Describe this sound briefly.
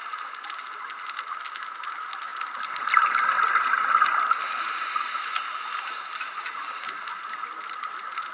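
A diver's scuba regulator heard through the underwater camera.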